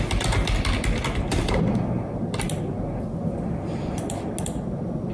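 Fast typing on a computer keyboard for about two seconds, then a few scattered key clicks before the typing stops.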